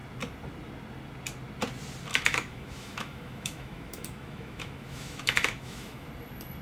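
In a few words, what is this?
computer keyboard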